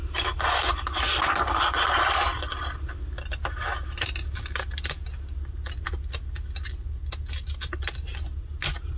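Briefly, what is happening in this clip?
Map paper being torn by hand, slowly and in short crackly bursts of ripping, with rustling of the paper and the plastic transparency beneath it.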